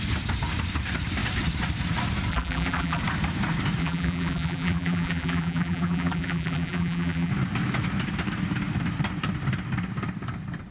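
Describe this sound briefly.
Steam-hauled passenger train passing close by, its coach wheels rumbling and clicking over the rail joints in a steady clatter.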